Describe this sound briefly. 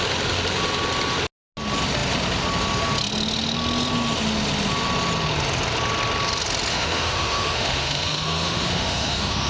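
Vintage crawler tractor engine running under load, pulling a terracer that throws dirt to the side, with a steady machinery hum.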